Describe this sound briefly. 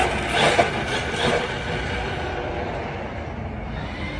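Team Corally Kagama RC monster truck running on a 4S LiPo: brushless motor and drivetrain whine with tyre noise on asphalt, swelling in several bursts of throttle and fading between them.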